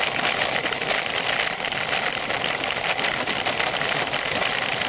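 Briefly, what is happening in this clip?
Bicycle descending a loose gravel road: a steady crackling rattle of tyres on gravel and the bike shaking, picked up by a frame-mounted rear camera.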